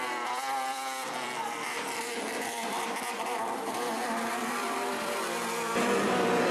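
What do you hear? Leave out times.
Several race car engines at racing speed, their pitches overlapping as each rises through the gears and drops on lifting off.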